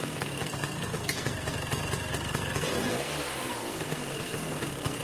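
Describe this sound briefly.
Vespa's Polini 221 two-stroke engine running just after a kick start.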